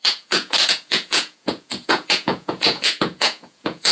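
Hands tapping out a quick, uneven rhythm of sharp taps, about three to four a second.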